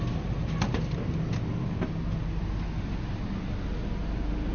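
Steady low mechanical hum of a stationary Indonesian passenger train, its power car and carriage equipment running, with a few light knocks as someone steps through the carriage's vestibule door.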